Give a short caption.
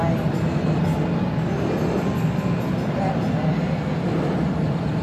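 Steady running rumble and hum of a moving DART light-rail train heard from inside the car, with faint voices.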